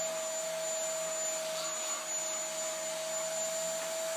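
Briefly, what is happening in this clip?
Vacuum cleaner running steadily with a constant whine, its nozzle drawn over a shedding Siberian husky's coat to pull out loose fur.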